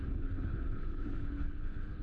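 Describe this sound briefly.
Steady wind rush and road noise on a camera mounted on the body of a solar race car at speed, heavy in the low end.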